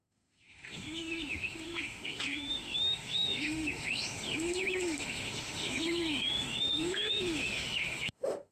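Birdsong: many small birds chirping and whistling, with a dove's low cooing call repeating underneath. It starts about a second in and cuts off abruptly a little after eight seconds, followed by one brief short sound.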